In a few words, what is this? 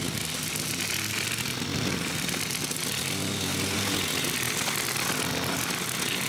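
lawn mower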